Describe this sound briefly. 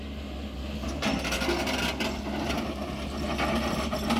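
Hyundai 210 crawler excavator's diesel engine running steadily under load while its bucket digs and scrapes through red earth and rock.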